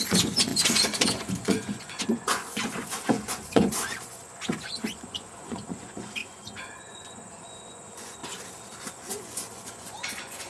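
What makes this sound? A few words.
playground equipment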